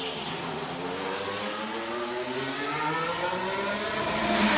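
Formula 1 car's 1.6-litre turbocharged V6 hybrid engine accelerating along the pit straight, its pitch climbing steadily through the gear, then falling away sharply at the very end as the car passes.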